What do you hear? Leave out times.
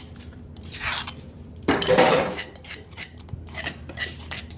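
Metal spoon scraping and clinking against the inside of a stone mortar, scooping out pounded tamarind sauce in a run of irregular scrapes.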